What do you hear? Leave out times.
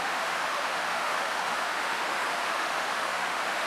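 Steady rush of flowing stream water, even throughout.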